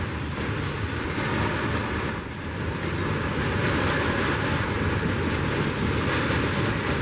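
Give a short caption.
Double-stack container train's well cars rolling past: a steady, loud rumble of steel wheels on rail with intermittent clatter from the wheelsets.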